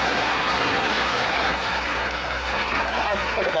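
A large audience applauding and laughing, a dense, steady patter in an old archival recording. A man's voice begins speaking near the end.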